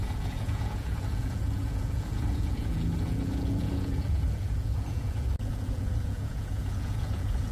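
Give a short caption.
Steady ambient noise of a large indoor hotel atrium: a constant low hum under an even rushing hiss.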